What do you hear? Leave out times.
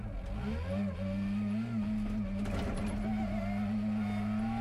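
Komatsu WA40 wheel loader's diesel engine running under working throttle.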